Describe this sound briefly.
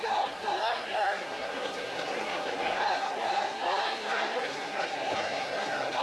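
Ballpark crowd chatter, with the voices of individual fans calling out now and then over the general noise of the stands.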